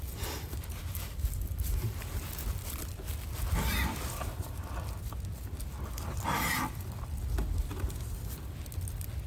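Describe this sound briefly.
Rustling and scraping of a red lay-flat hose and cord being handled.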